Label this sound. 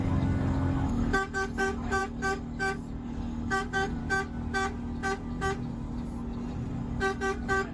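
bus horn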